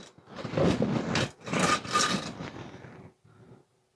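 Scraping against a steel car frame rail in two long strokes, then it stops, as paint is cleaned back to bare metal for welding.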